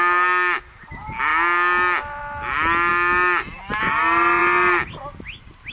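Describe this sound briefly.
A herd of Hereford and Angus cross steers and heifers mooing, one call after another with some overlapping.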